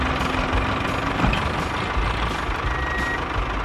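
An engine running steadily, a dense even mechanical noise.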